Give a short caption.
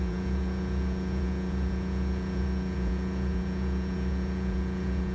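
Fishing boat's inboard engine running steadily at cruising speed, a constant low drone with a steady hum, over the rush of water along the hull.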